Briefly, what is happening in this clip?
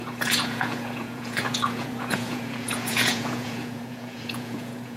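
A man chewing a mouthful of salad, faint, with a few scattered small crunches and clicks.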